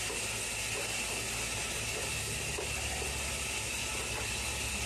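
Playback of a phone recording of a running shower: a steady hiss of spraying water with scattered faint clicks and a thin, steady high tone.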